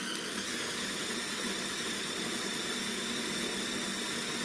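Morphy Richards food processor's motor running at a steady pitch with a faint high whine, its blades puréeing a bowl of roasted tomatoes.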